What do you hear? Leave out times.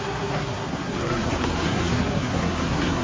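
Boat's outboard motor running steadily under way, over the hiss of water and wind.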